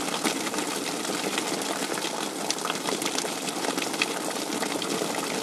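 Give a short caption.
Rainwater dripping fast and hard: a faint, steady, dense patter of many drops, with a few louder single drips standing out.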